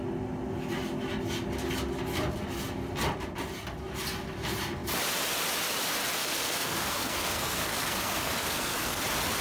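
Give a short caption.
Steady drone of a power vacuum truck pulling air through sheet-metal ductwork, with the whip ends of an air-charged dislodger ticking and slapping against the metal.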